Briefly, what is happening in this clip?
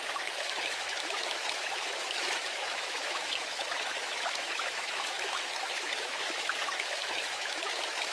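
Water pouring off a roof into a pond: a steady splashing rush of the falling stream hitting the water, with scattered sharper drip splashes.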